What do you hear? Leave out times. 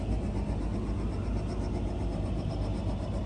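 Loud, steady industrial machinery noise inside a ship's hull under construction at a shipyard, with a low hum.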